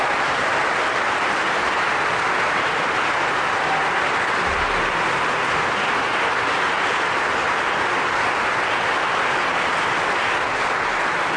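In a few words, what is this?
audience applause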